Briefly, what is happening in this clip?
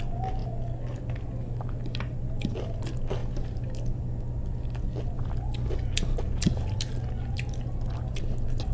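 Close-miked eating sounds: chewing, lip smacks and soft clicks as rice is mixed and eaten by hand.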